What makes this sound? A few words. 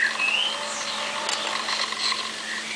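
RC boat motor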